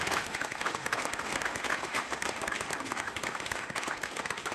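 Audience applauding, a dense run of steady hand clapping.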